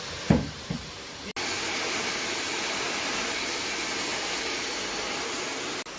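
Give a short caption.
Handheld hair dryer blowing steadily on hair.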